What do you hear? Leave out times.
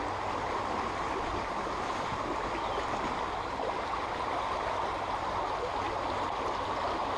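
Shallow stream rushing over a stony bed.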